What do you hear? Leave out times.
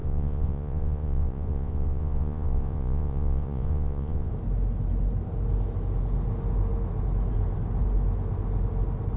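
Volvo semi truck cruising on the highway: a steady, loud low drone of the diesel engine and road noise as heard inside the cab.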